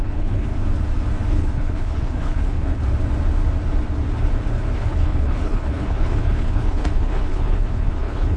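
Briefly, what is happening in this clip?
In-cab sound of a UTTZ-6241.01 (MAZ-203T) trolleybus driving on a snowy road: a steady low rumble of tyres and running gear.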